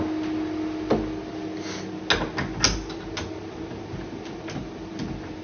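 Sharp metallic clicks and taps of chrome lever door handles being pushed onto a quick-fit latch from both sides of the door. The clicks come singly at uneven gaps, the loudest a little past halfway.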